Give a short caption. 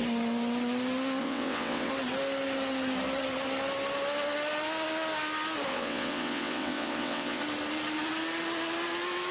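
BMW S1000RR racing superbike's inline-four engine at speed on track. Its pitch dips and climbs with throttle and gears.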